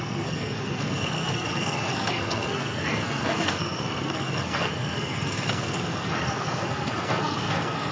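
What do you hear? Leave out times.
Small gasoline engines of Tomorrowland Speedway ride cars running as they circle the track, a steady engine drone with people's voices mixed in.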